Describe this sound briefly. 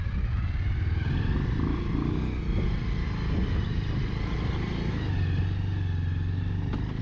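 Motorcycle engine running steadily while riding, its note drifting slightly up and down.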